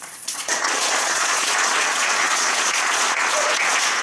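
Audience applauding, starting softly and swelling into full, steady clapping about a second in.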